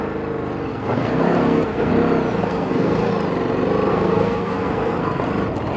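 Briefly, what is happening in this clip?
Off-road motorcycle engine revving up and down in repeated surges, over a steady engine note, as a rider fights up a steep loose climb with no run-up for momentum.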